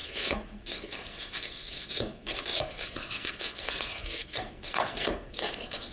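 Paper being folded and pinched by hand: irregular soft rustles and crisp little crinkles as the corners of a card-stock basket are pressed into shape.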